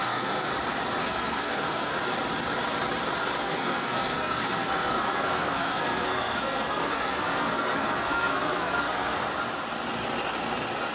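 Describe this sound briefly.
Horizontal milling machine running, its arbor-mounted disc cutter cutting a slot in a round metal workpiece: a steady hiss of cutting over the machine's drive.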